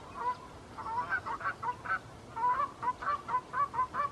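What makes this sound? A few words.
goose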